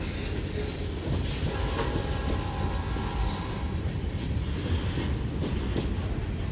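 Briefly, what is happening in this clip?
Freight train cars (covered hoppers and gondolas) rolling past, with a steady rumble and wheel clicks and clatter over the rail joints.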